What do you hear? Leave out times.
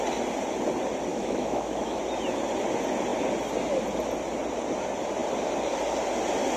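Small waves washing onto a sandy beach.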